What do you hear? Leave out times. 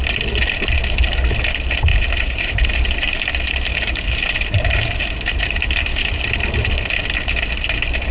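Underwater ambience picked up through an action camera's waterproof housing: a steady low rumble and hiss with scattered faint clicks and a few brief tones.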